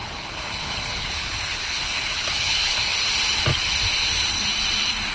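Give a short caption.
Wind rushing and buffeting over a camera microphone during a parachute descent under an open canopy. It rises and falls in strength.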